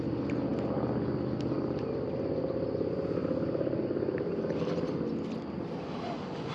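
A boat engine running steadily at low speed, a low hum with a rapid even pulse that eases off a little after about five seconds.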